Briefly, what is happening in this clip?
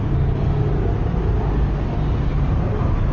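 Steady road traffic with engines running, a continuous low rumble.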